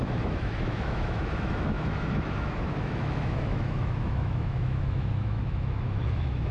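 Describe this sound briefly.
Motorcycle engine running at road speed under steady wind rush.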